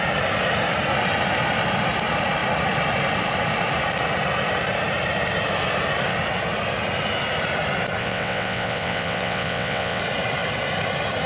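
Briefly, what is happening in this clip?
Propane weed torch burning at full flame: a loud, steady rushing noise with faint steady tones in it.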